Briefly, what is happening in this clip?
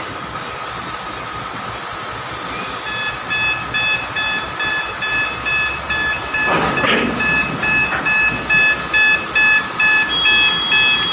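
Heavy truck running and reversing with its steady low engine rumble.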